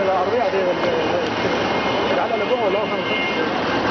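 Men's voices shouting, their pitch rising and falling, over a dense, steady roar of crowd noise.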